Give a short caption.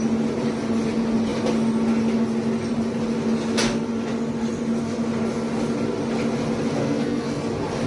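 A moving train's running noise.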